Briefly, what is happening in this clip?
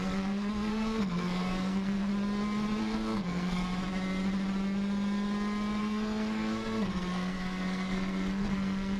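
Citroën DS 3 R5 rally car's turbocharged 1.6-litre four-cylinder engine at full throttle, heard loud inside the cabin.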